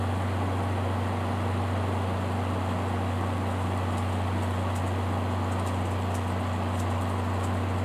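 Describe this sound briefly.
Steady low hum with an even hiss of room noise, such as from an air conditioner or fan.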